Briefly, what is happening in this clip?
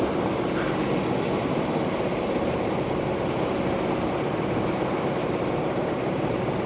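Sailing catamaran's inboard engine running steadily as the boat motors along, a constant hum under the rush of wind on the microphone and water along the hull.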